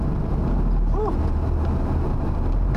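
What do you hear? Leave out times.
Engine and road noise heard from inside a vehicle's cab as it creeps along in traffic: a loud, steady low rumble.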